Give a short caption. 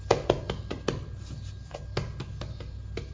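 Hands pressing and patting balls of soft bread dough flat on a floured stone countertop: irregular soft taps and knocks, often in quick clusters of several. A steady low hum runs underneath.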